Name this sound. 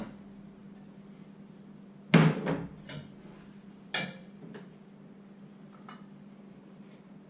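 pots and pans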